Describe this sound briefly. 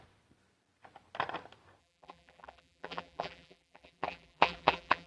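Metal washers and nuts being fitted by hand onto the threaded rods of a wooden bulkhead.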